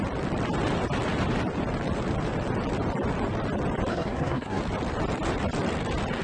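Wind buffeting the microphone of a camera moving along a road, a steady loud rushing with the rumble of the moving vehicle underneath.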